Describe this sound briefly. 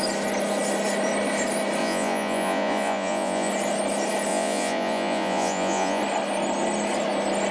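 Radio-controlled scale Komatsu bulldozer's electric drive motors and gearboxes whining as it tracks along pushing earth with its blade.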